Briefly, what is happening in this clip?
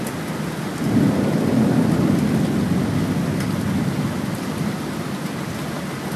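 Thunderstorm: steady rain hiss with rolling thunder.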